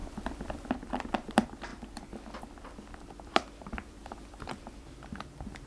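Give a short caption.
Silicone spatula folding whipped cream and mango purée in a glass bowl.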